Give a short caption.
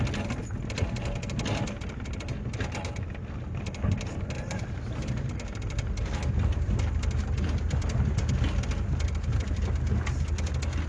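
Car engine running as the vehicle drives over a rough dirt and gravel track, heard from inside the cab, with the tyres crackling over stones and many small knocks and rattles.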